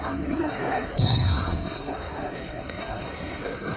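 A single sharp thud about a second in, from wrestlers' bodies hitting the gym's wrestling mat, over the chatter of spectators.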